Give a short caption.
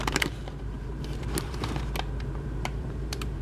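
Foil wrapper of a jumbo chocolate egg crinkling and tearing as it is pulled open and peeled off.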